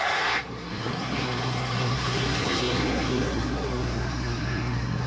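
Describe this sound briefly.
Road traffic.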